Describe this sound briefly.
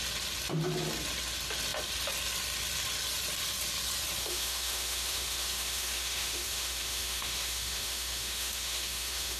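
Onion wedges and chopped green pepper sizzling as they fry in oil in a pot, with a steady hiss.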